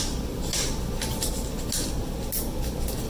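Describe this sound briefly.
Scissors cutting paper.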